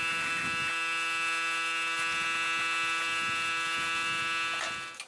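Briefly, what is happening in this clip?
Gravity-feed spray gun spraying paint in two long steady passes, each a whistling tone over a hiss that starts and stops abruptly.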